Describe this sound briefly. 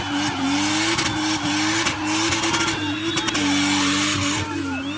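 A car engine held at high revs.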